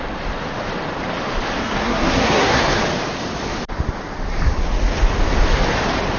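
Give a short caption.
Atlantic Ocean waves washing and lapping at the shore.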